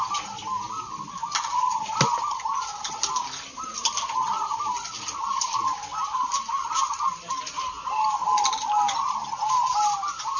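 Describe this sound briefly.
Many zebra doves (perkutut) cooing at once, their repeated coo phrases overlapping in an unbroken chorus. Scattered clicks run throughout.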